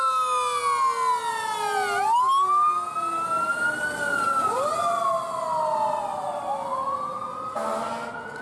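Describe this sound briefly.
A 2017 Spartan Gladiator/Smeal fire engine's motor running as it pulls out.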